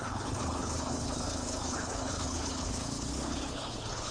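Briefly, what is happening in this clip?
Yamaha Raptor 700R quad's single-cylinder four-stroke engine revving up and easing off again and again as it is ridden round the corners of a loose dirt track.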